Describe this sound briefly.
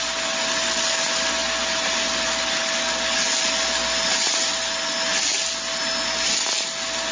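Bagless upright vacuum cleaner running with the hose in use, a steady motor whine underneath.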